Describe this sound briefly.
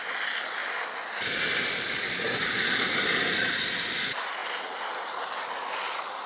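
Water hissing from a garden hose spray nozzle as it rinses the fins of an RV rooftop air conditioner's coil.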